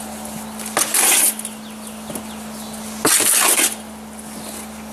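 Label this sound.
spade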